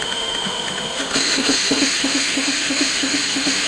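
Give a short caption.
Small metal lathe running, its spindle turning an offset matrix that holds a bronze blank.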